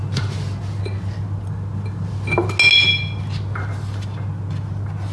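A spoon clinks once against a dish about two and a half seconds in and rings briefly, with a few faint taps and clicks around it. A steady low hum runs underneath.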